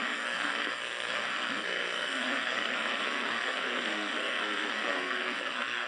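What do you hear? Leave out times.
Hallicrafters S-38D tube shortwave receiver being tuned across a shortwave band: a steady hiss of static with short whistling tones that come and go as the dial moves.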